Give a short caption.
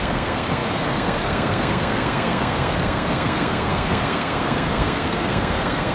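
Waterfall: water sheeting down a tall, steep rock face into a shallow rocky pool, a steady, loud rush of falling water.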